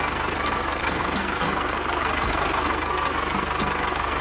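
Tractor engine running steadily with a fast, even chugging beat.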